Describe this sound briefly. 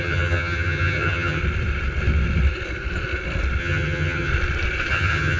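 Wind buffeting the microphone as a drift trike coasts downhill, over a steady drone from its hard rear wheels rolling on asphalt.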